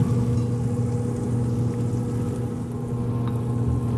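Yoder YS640 pellet cooker running, a steady electric hum from its fan with a faint hiss.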